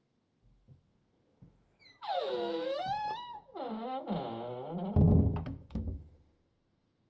Soundscapes > Indoors
Creaking wooden door v06
Creaking wooden room door closes
Wooden, Door, Room